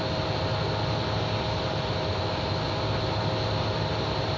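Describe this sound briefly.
Single-engine light aircraft's piston engine and propeller droning steadily in cruise, with rushing air, as heard inside the cockpit.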